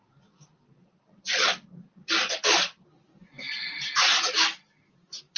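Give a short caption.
A person's breath sounds.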